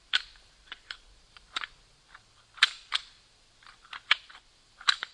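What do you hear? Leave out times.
Irregular sharp clicks and ticks scattered through.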